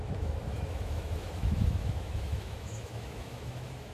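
Wind buffeting the microphone, a low rumble that swells with a gust about halfway through.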